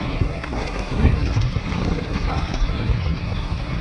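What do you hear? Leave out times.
Wind rushing over the microphone as a mountain bike descends a trail, with scattered short knocks and rattles from the bike.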